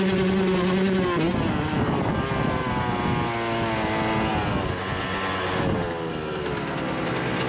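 Yamaha YZ125 two-stroke dirt bike engine being ridden: held at a steady high pitch, then a break about one and a half seconds in, after which the engine note drifts lower.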